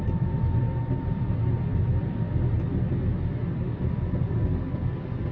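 Steady rumble inside a small manual Daihatsu car cruising in fourth gear on a wet road: engine and tyre noise from the cabin. A faint steady high tone sits above it and fades about halfway through.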